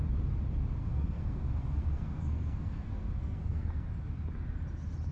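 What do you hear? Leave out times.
Outdoor street ambience: a low rumble that slowly fades.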